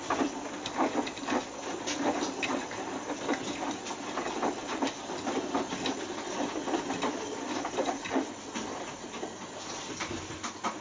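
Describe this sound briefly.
Beko WMB91442LR front-loading washing machine in its wash, the drum tumbling wet laundry so that water sloshes and splashes with many small knocks.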